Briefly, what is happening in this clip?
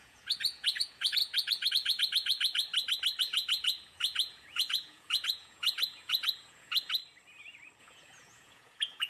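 Stripe-throated bulbul (merbah lekir) calling.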